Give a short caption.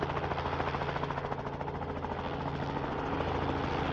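Robinson R44 Clipper II helicopter hover-taxiing low, its six-cylinder Lycoming IO-540 piston engine and main rotor running steadily.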